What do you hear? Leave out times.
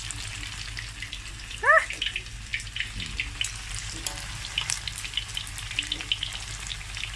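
Tofu deep-frying in a wok of hot oil: a steady sizzle full of fine crackling pops.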